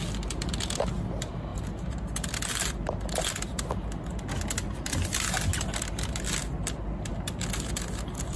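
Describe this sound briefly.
Plastic 3x3 Rubik's cube being turned by hand, its layers clicking and clacking in an irregular series of quick turns, with a few louder clacks.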